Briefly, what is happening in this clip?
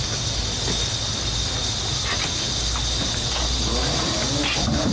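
Steady high-pitched insect chorus, with scattered soft clicks and knocks as a cloth-wrapped block of fresh tofu is unwrapped and lifted from its wooden mould.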